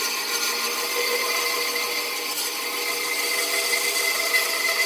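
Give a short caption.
Band saw cutting through a wooden burl log. The machine gives a steady running sound with a high ringing tone over it.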